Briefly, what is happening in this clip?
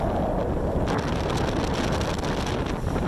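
Strong hurricane wind buffeting the microphone in a steady, heavy rumble, with the wash of choppy water and waves breaking on a rocky shore underneath.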